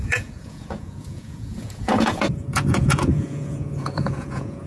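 Handling noises of wood and metal: sharp knocks of wooden blocks and a metal combination square being handled and set down on a table saw's steel top, with a cluster of rapid clicks and scrapes about two seconds in.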